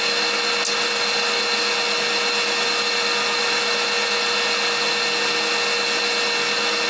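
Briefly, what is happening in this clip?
HF radio receiver audio tuned to an unidentified signal near 7.0418 MHz: steady band hiss with several held tones, the strongest a mid-low hum.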